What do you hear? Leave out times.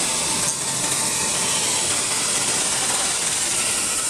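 CNC double-roller metal spinning machine running: the forming rollers press against the spinning sheet-metal workpiece, giving a steady hiss over a mechanical hum.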